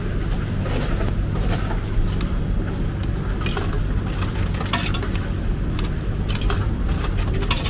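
Coins being fed one at a time into an old vending machine's coin slot, each dropping into the coin mechanism with a sharp metallic clink; the clinks come irregularly, several in the span, over a steady low background hum.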